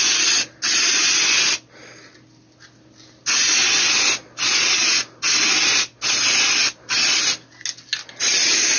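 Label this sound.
spray can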